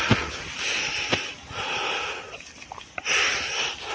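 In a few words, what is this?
goat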